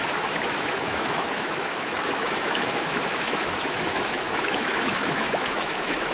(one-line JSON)
{"title": "Môlay, France - River sounds", "date": "2020-12-25 16:00:00", "description": "Sounds of the water movement, Serein river, Môlay, France.\nRecorded with a Zoom H4n", "latitude": "47.73", "longitude": "3.94", "altitude": "159", "timezone": "Europe/Paris"}